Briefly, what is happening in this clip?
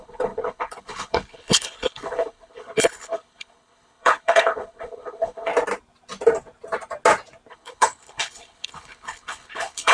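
Hands and a small screwdriver working at the edge of a bare LCD TV panel lying on foam packing: irregular scratching, rustling and light clicks.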